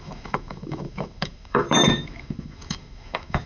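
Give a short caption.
Small metal clicks and handling noise of a flathead screwdriver backing out the float bowl screws of an S&S Super B carburetor, with loose screws lifted out by hand.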